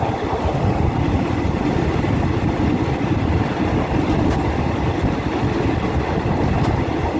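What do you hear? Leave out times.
Passenger train running on the rails, heard from an open carriage window: a steady rumble of wheels on track mixed with rushing air.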